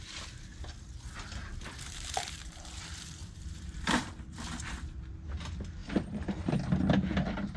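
Handling of electrical wire at a wire-stripping bench: bundles of wire rustling and being moved about, with a few light knocks and clatters, busiest near the end.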